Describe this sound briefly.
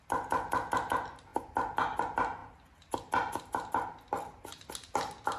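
Cleaver chopping on a wooden cutting board.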